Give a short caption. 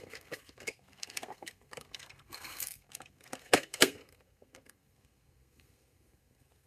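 Plastic toy coin bank handled, shaken and tipped.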